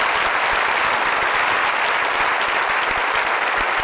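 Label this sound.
audience applause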